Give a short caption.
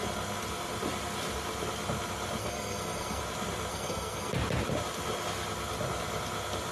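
Metal spoon knocking and clinking against mixing bowls as flour is added to a stand mixer.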